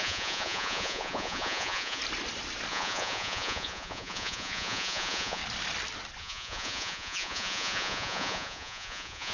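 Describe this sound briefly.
Shallow pond water splashing and sloshing in repeated, irregular surges as people wade and grab for fish by hand.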